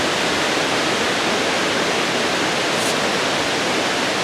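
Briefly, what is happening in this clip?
Steady rushing outdoor background noise with no clear pitch.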